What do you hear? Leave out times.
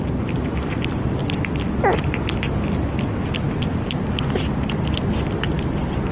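A kitten chewing and smacking wet cat food, a steady run of small wet clicks, over a low steady background noise.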